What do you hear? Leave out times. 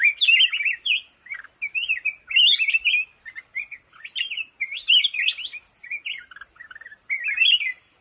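Black-crested bulbul singing.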